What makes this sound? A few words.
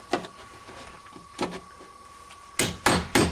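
hammer and chisel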